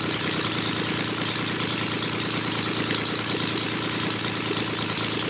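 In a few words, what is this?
model aircraft engine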